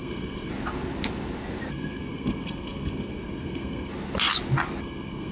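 Small brass lock pins and drivers clicking against an aluminium pin tray as they are placed in its slots: a light tick about half a second in, a quick run of small clicks around the middle, and a sharper double click near the end.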